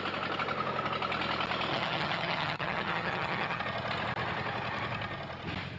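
Farm tractor's diesel engine running steadily as the tractor drives up and passes close by, easing off slightly near the end.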